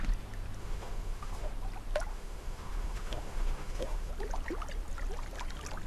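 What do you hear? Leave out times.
Small waves lapping at the pond's edge.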